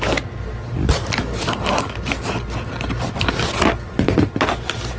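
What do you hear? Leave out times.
Cardboard box being handled and opened: flaps scraping and crinkling, with scissors cutting through the cardboard and tape. Irregular scrapes, rustles and clicks.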